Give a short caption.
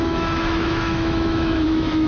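Kawasaki Ninja ZX-6R's inline-four engine running under way, its note sliding slowly lower as the bike eases off.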